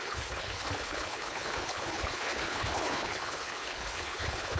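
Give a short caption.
Water of a small stream rushing and gurgling steadily through a breach in a beaver dam. Now and then there are splashes and knocks as sticks are raked out of the dam and the wader moves through the water.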